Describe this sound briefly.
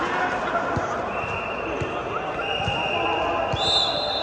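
Volleyball gym sounds: sharp hits and bounces of volleyballs scattered throughout, short high sneaker squeaks on the court floor, and players' voices calling and chattering in a large hall.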